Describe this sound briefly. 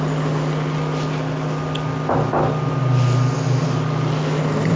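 Steady electrical hum of a Sonifer induction hob running under a stainless steel pot.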